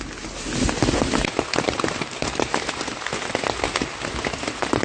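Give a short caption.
Rain falling on a tent's fabric, heard from inside the tent: a steady scatter of many small, irregular taps.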